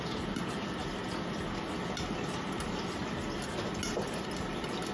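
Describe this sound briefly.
A silicone spatula scooping cheese sauce and tapping against the edge of a bowl or pan: a few short sharp clicks.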